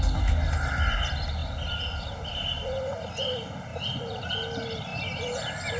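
Songbirds singing: a run of short, repeated whistled notes and lower warbling phrases over a soft outdoor hiss.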